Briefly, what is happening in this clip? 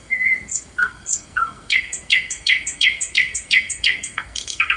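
Nightingale singing.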